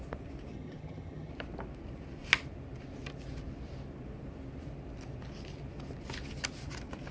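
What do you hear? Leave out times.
Paper pages of a handmade junk journal being turned and handled.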